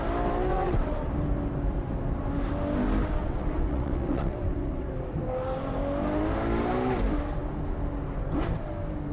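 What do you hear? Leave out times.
Ferrari 812 Superfast's 6.5-litre V12 heard from inside the cabin while driving, the revs climbing and dropping several times as it pulls through the gears.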